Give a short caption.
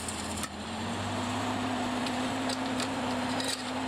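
Stud welds being fired one after another with a stud welding gun.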